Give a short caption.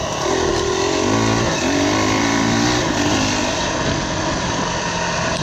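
Four-stroke single-cylinder engine of a Honda CRF dirt bike, heard from on the bike while it is ridden, its pitch rising and falling again and again as the throttle is opened and closed.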